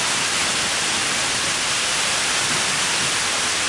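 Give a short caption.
Heavy rain pouring down, a dense, even, unchanging hiss.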